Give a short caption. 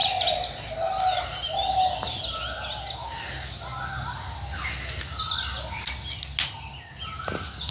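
Birds calling all through, with repeated high chirps over other calls.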